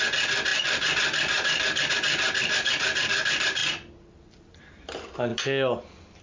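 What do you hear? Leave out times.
Triangle file rasping back and forth in the gullets of saw teeth held in a vise.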